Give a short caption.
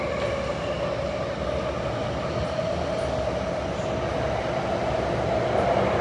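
Subway train running through a tunnel, heard from inside the passenger car.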